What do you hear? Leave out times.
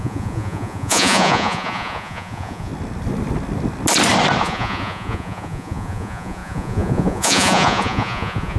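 Smith & Wesson M&P15 Sport II AR-15 rifle in 5.56 NATO fired slowly from a bench.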